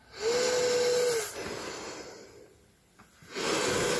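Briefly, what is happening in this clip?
Home bilevel ventilator in ST mode blowing air through a full-face mask.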